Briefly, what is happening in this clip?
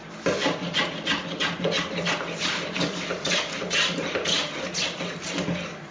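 Hand plane shaving the edge of a wooden board in runs of quick strokes with short pauses between runs.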